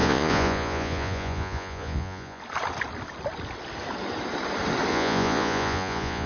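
Ocean surf washing up on a beach, a steady rush that swells at the start, ebbs, and builds again.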